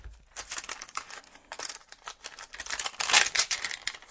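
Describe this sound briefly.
A clear plastic stamp case being handled and a clear stamp peeled off its plastic carrier sheet: a string of light clicks and taps.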